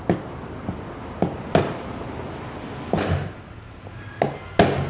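Small hammer tapping a tube held in pliers, driving it into the cracked outlet pipe of a plastic coolant expansion tank. About seven sharp, unevenly spaced taps, the last one near the end the loudest.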